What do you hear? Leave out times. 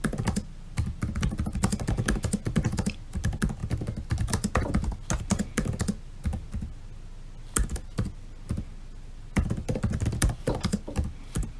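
Typing on a laptop keyboard: fast runs of key clicks broken by a few short pauses.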